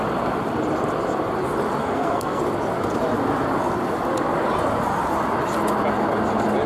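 Westland Wildcat helicopters flying at a distance: a steady rotor and turbine drone, with a low hum growing stronger near the end.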